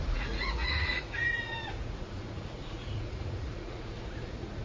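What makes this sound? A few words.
rooster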